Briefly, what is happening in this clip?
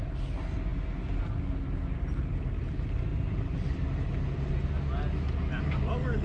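Motorsport paddock ambience.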